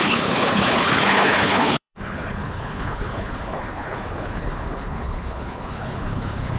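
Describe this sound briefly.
Road traffic noise.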